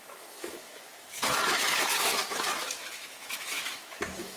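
Plastic bag of powdered sugar crinkling as a teaspoon scoops sugar out of it. There is one rustle, about a second and a half long, starting a little over a second in.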